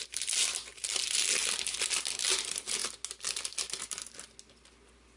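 Foil wrapper of a trading-card pack crinkling and tearing as it is ripped open and the cards slid out, dying away about three and a half seconds in.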